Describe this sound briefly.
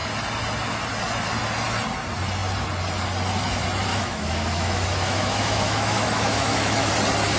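Weichai diesel engine of a Lovol M2004 200 hp four-wheel-drive tractor running under load while pulling a plough through the soil, a steady low drone that grows louder as the tractor comes closer.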